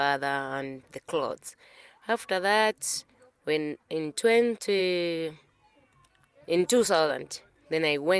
Old Independence Stadium, Lusaka, Zambia - Tasila Phiri dancing around the world...
... Tasila continues with her story...
26 November 2012